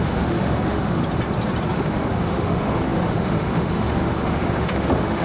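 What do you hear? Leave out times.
Motorboat engine running steadily under way, a dense low rumble with water and wind noise.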